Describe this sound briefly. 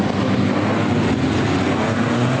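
Several banger-racing cars' engines revving and running together on the oval track, their pitches rising and falling as they accelerate and ease off.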